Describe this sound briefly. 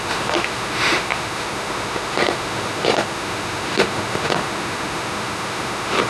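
A kitten chewing and biting on a card hang tag: irregular crinkling clicks and crunches, about a dozen.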